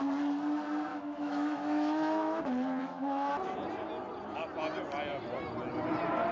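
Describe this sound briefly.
Porsche GT rally car's flat-six engine revving hard, its pitch climbing under acceleration and falling away on braking, again and again through a series of corners. The engine note changes abruptly a few times where one pass gives way to another.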